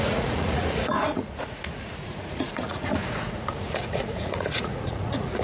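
Handling knocks as wooden blocks and an oxalic acid vaporizer are set against a wooden beehive: one sharp knock about half a second in, then a run of smaller taps and clatter.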